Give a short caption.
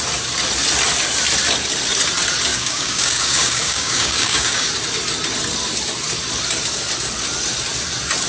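Two TYCO HO-scale slot cars racing around a plastic track: a steady high whirring hiss from their small electric motors and pickup shoes on the rails.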